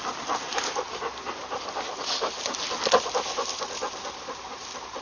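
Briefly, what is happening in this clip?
German shorthaired pointer panting as it moves through dry grass and brush, with the stems crackling and rustling in scattered sharp snaps throughout.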